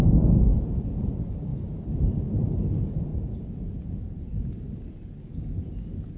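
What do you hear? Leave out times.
Thunder rumbling over steady rain in a summer thunderstorm.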